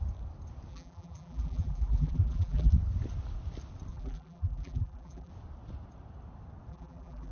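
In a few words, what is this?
ambience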